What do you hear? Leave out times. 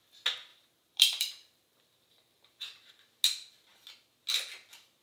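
Metal on metal.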